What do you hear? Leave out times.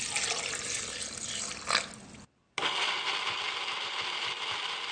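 A few clinks of walnut pieces dropped into a glass blender jug.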